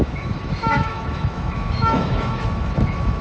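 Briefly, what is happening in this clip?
Freight train's air horn sounding a series of short blasts over the low rumble of the train moving over the crossing.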